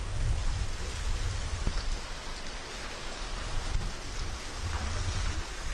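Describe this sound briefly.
Steady rushing roar of a waterfall, with a low rumble that swells and fades underneath.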